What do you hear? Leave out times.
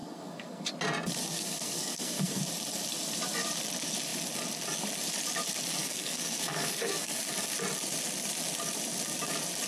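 Diced red peppers sizzling in a cast-iron skillet, with occasional clacks and scrapes of a spatula stirring them.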